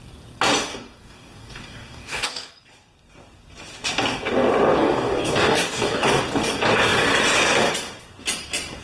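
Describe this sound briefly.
Clattering and rolling of a steel scissor lift cart and a push mower on a concrete floor as the cart is lowered, the mower taken off and the cart wheeled away.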